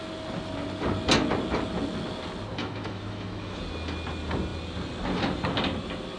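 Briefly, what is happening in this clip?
Large tracked excavator's diesel engine running under hydraulic load.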